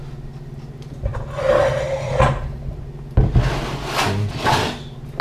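Disposable aluminium foil pans crinkling and scraping as they are handled and shifted on a countertop, with a metal spoon scraping in the sauce-coated pan. Rubbing, crackling noises come in spells, with two sharp knocks in the middle.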